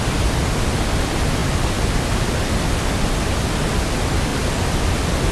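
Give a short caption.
Steady, loud static hiss, even across low and high pitches and unchanging throughout.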